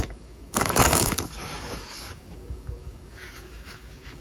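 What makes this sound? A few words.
plastic packaging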